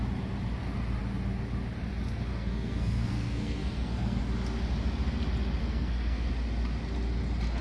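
A steady low engine drone, even in pitch throughout, with a brief knock about seven and a half seconds in.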